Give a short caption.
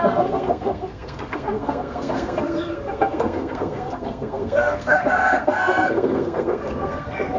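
Roosters crowing.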